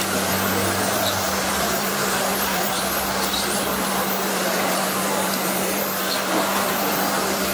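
Radio-controlled touring cars racing around an asphalt circuit: a steady hiss of motors and tyres, with short rising and falling high whines as cars pass. A low steady hum runs underneath.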